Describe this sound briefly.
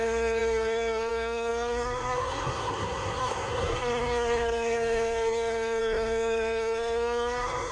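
A 600cc micro sprint car's motorcycle engine running hard at high revs, heard from the cockpit.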